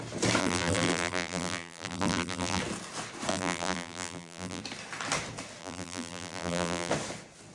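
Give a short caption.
A cardboard box being opened and unpacked by hand: irregular rustling, scraping and tearing of packaging, with small knocks and clicks as it is handled.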